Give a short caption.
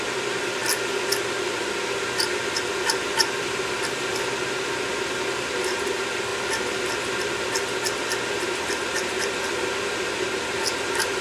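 Steady hum and hiss throughout, with scattered light clicks and scrapes as a brush and small metal tool work carbon off an EGR valve held over a metal pan.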